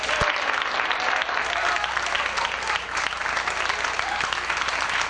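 Audience applauding, many hands clapping in a dense steady patter with voices calling out among it. A single sharp click sounds just under half a second in.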